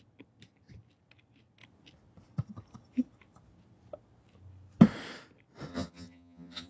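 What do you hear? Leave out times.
A person chewing a dried cricket.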